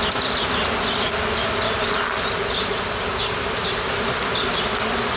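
Honeybees buzzing steadily around an open mating nuc. The colony knows it is queenless.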